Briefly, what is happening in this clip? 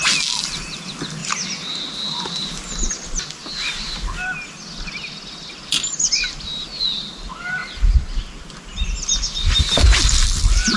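Songbirds chirping and singing in many short, quick calls.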